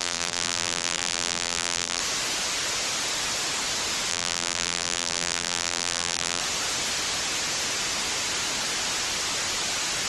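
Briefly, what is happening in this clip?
Loud, steady static hiss, an even noise with no breaks or changes.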